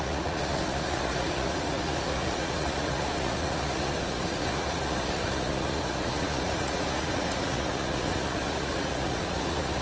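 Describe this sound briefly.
2012 Buick Verano's 2.4-litre four-cylinder engine running steadily at idle; it stumbles but does not stall.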